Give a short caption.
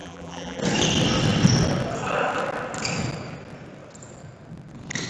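Thuds of a futsal ball being kicked and bouncing on a hard hall floor, with players' voices echoing in the hall.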